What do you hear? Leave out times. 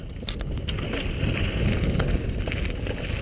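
Wind rushing over a helmet-mounted camera, mixed with knobby mountain bike tyres rolling over loose gravel on a downhill descent.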